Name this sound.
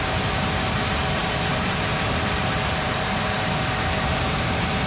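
band saw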